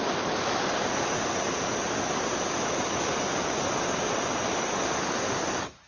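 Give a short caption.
Handheld gas torch on a yellow fuel cylinder burning with a steady hiss while its flame heats pruning-shear blades to sterilise them.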